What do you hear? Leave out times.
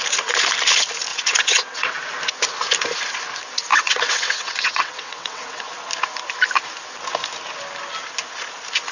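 Light handling noises on a workbench: scattered clicks, taps and paper rustling, from small items being set down and moved on a sheet of wax paper.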